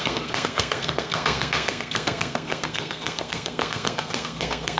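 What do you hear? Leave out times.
A tarot deck being shuffled by hand.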